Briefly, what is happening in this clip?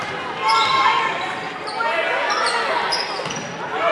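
Basketball game sound in a gymnasium: the ball bouncing on the hardwood court amid players' and spectators' voices, echoing in the large hall.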